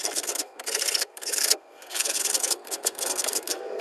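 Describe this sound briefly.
Hand file scraping the inside faces of a metal model-engine crankshaft's webs held in a bench vise, in a few short bursts of strokes. The sound is faint and thin, with no low end, among many short sharp clicks.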